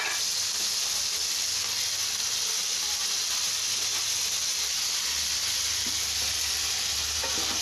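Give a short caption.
Onion, capsicum and green chilli sizzling in hot oil and sauce in a pan, a steady hiss throughout.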